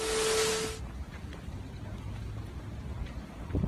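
A sharp burst of static-like hiss with a steady hum-like tone under it, lasting under a second, then low wind rumble on the microphone, with irregular bumps of camera handling starting near the end.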